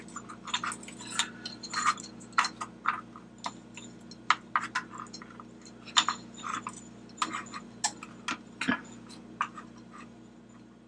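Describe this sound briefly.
Irregular clicks, taps and scrapes of hard plastic as a flashlight's head, body and wiring are handled and pushed together.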